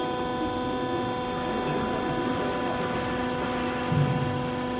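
Steady electrical machine hum made of several unchanging tones, with a soft low knock about three and a half seconds in.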